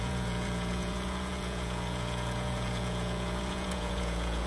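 Bench buffer motor running steadily with a cloth buffing wheel spinning, a constant hum, while a polymer Glock 19 frame is polished on the wheel.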